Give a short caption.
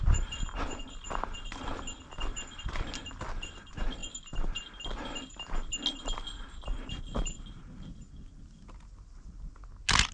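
Footsteps crunching along a gravel and dirt mountain trail, with a small bear bell jingling at every step.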